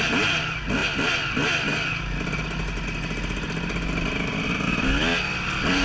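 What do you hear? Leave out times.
Dirt bike engine running while riding a dirt trail, revs rising and falling.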